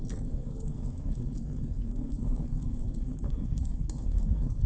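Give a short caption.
Campfire crackling: scattered sharp pops and snaps over a steady low rumble.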